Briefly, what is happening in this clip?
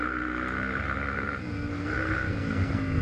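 Suzuki LTZ 400 quad's single-cylinder four-stroke engine being ridden hard on a dirt trail, revving up and down continually as the rider works the throttle.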